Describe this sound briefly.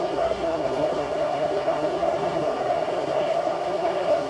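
Qidi X-one2 3D printer running during a print: a steady fan whir with a faint hum of motor tones underneath.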